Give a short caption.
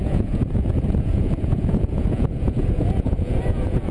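Motorcycle riding at road speed on a Honda GL1500 SE Goldwing: a loud, steady rumble of wind buffeting the microphone, with the flat-six engine and tyre noise running underneath.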